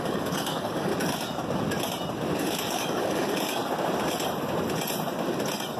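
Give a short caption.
Empty intermodal well cars of a freight train rolling past: a steady rumble of steel wheels on the rails.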